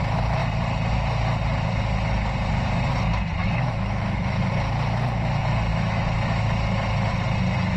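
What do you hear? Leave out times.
Onboard sound of a single-seat off-road racing buggy's engine running hard on a dirt track.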